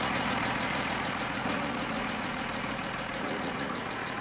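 Sailboat's inboard diesel engine running steadily, heard through its open engine hatch, with a light fast ticking over the hum. It is running on a freshly changed fuel filter after fuel contamination trouble.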